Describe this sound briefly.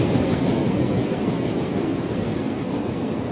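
Train rolling past on the track, its wheel and rail noise fading steadily as it moves away.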